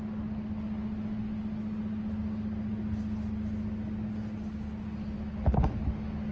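Electric fan running steadily, a constant whirring noise with a low hum. Two brief, louder sounds break in near the end, the first about five and a half seconds in and the second a second later.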